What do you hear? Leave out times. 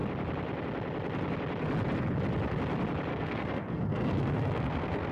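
Heavy gunfire and explosions.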